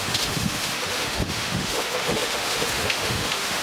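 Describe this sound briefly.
Hard rain pouring onto a swimming pool, paved patio and wooden fence: a dense, steady hiss of countless drops spattering on water and stone.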